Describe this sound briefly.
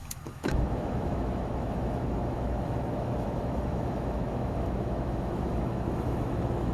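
Ram Rebel pickup truck driving at road speed, heard from inside the cab: a steady drone of engine and tyre noise.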